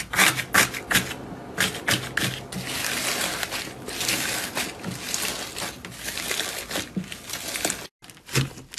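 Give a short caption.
Hands kneading and pressing slime: a dense run of crackling, crinkling clicks.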